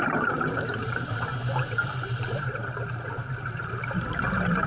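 Underwater sound of streams of air bubbles rising and gurgling, a dense crackle with a low steady rumble underneath.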